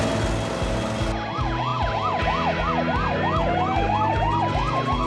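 Police car sirens. A fast yelp siren warbles about three times a second, starting about one and a half seconds in, and a second siren joins with a slow wail rising in pitch.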